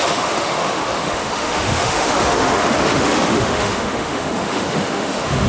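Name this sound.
ocean waves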